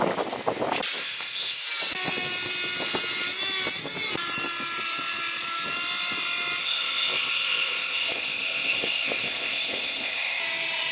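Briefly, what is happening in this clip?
A manual rail tile cutter scoring ceramic tile strips.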